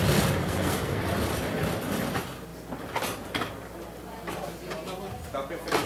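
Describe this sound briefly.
Indistinct voices of people talking away from the microphone, muffled under a low rumble, with a few soft knocks.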